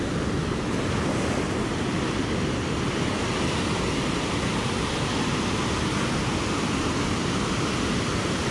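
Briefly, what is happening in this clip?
Ocean surf washing steadily onto a beach, with wind on the microphone.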